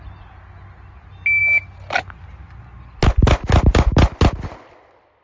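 A shot timer beeps once to start. About two seconds later a red-dot semi-automatic pistol fires six rapid shots in a little over a second, a Bill Drill string.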